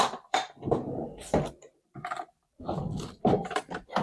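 Small hard objects being handled and set down on a craft table: a run of irregular knocks and clicks, the loudest near the end.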